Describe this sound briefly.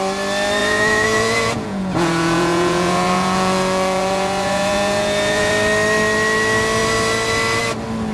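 Supercharged Opel Speedster's four-cylinder engine under hard acceleration, heard from on board.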